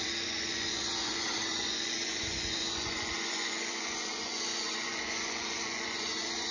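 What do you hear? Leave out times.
Electric 1800 PSI pressure washer running steadily, its motor and pump humming under the hiss of a foam cannon spraying soap foam onto a car.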